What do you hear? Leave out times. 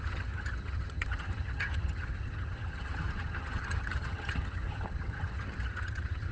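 Mountain bike riding fast down a gravel trail, heard from the rider's own bike: tyre noise on loose stones with frequent small clicks and knocks of the frame and chain rattling, over a constant low rumble of wind on the microphone.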